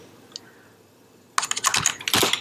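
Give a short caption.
Typing on a computer keyboard.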